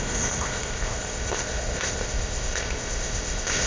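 Night swamp ambience: a steady, pulsing, high-pitched insect trill, with a few short faint chirps. Over it come several sharp clicks, the loudest about two seconds in and a quick cluster near the end.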